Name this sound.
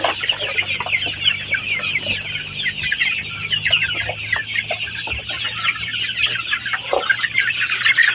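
chicken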